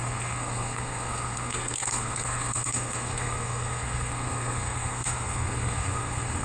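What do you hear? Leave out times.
Scattered clicks from computer controls.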